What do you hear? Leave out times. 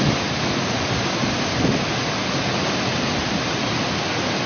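A 72-metre waterfall, a steady rushing of falling water.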